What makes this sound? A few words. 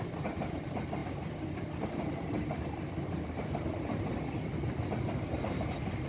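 train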